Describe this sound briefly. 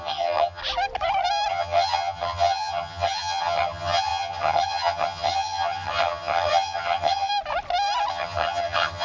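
A flock of Bewick's swans calling: many short honking calls overlap in a steady, dense chorus.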